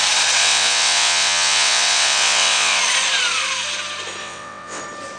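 Power drill spinning a stainless steel bore brush inside a soldering iron's heating-element bore, scrubbing out rust and buildup. The drill's whine falls in pitch as it slows, about two and a half seconds in, and the noise fades away.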